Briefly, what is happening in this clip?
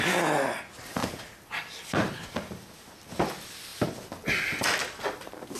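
A couch being rummaged: thumps and knocks as its cushions are shoved and pulled about.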